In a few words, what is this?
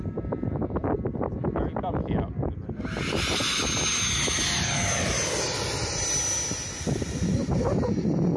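model glider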